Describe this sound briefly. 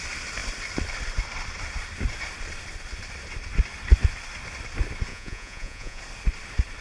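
Skis running fast over soft, wet spring snow: a steady hiss and scrape broken by many short knocks and chatters, with low wind buffeting on the microphone.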